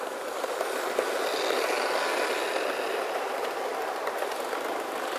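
Electric model train rolling past on sectional track: the motor hum and the rattle of wheels on the rails grow louder as the locomotive and its double-deck coaches go by. The sound then cuts off suddenly near the end.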